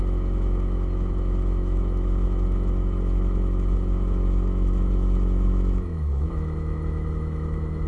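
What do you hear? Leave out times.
Motorcycle engine running steadily under a heavy low rumble.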